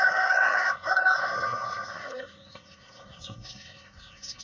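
A rooster crows once: a loud, long call of about two and a half seconds with a brief break about a second in, dropping slightly in pitch at the end. Chicks then peep in quick, faint, high chirps.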